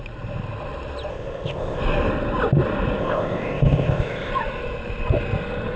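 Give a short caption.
Muffled underwater sound with a few scattered clicks.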